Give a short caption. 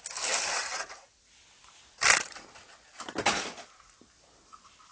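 Close-up eating sounds of chocolate being bitten and chewed, with scattered crunches and wet mouth clicks.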